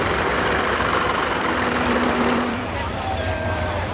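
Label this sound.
truck engine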